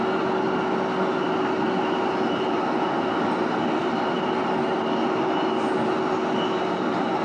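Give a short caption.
Running noise of a JR East E233-series electric train heard inside the cabin of a motor car: a steady rolling of wheels on rail.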